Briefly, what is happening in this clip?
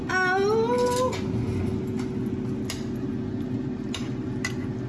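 A metal spoon clicking against a glass baking dish of rice casserole, about six scattered light clicks, over a steady low hum.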